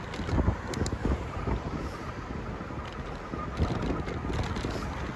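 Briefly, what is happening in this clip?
Wind buffeting the microphone of a camera on a moving bicycle, a rough, uneven rush heaviest in the low end, with road noise underneath.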